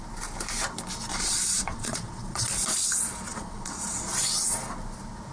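A square sheet of origami paper being folded corner to corner and pressed flat with the fingers. There are three soft swishes of paper rubbing as the crease is smoothed down, with a few light crinkles and taps between them.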